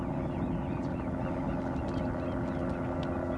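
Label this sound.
ambience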